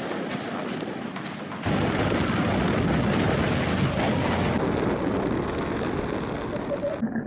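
Wind rushing over the microphone of a moving motorcycle: a dense, even noise with no clear engine note, turning louder about one and a half seconds in.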